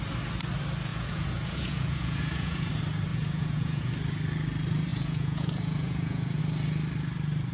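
Steady low hum of an engine running, with a few faint clicks.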